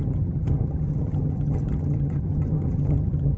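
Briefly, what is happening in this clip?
Car driving on a cobblestone street, heard from inside the cabin: a steady low rumble of the tyres running over the stones, with the engine underneath.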